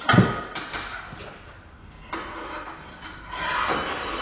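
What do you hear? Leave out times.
Metal clanking and scraping from a long metal bar levered against a stuck screw-in tow hook at a car's front bumper.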